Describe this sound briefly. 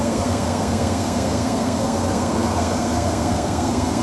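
AirPro industrial centrifugal exhaust fan running, its belt-driven wheel turned by a 30 HP three-phase electric motor: a loud, steady rush of air with a low hum that never changes.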